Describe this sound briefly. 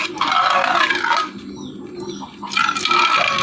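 Old toothbrush scrubbing wet algae off tiles, in stop-start bursts of wet brushing with short pauses between.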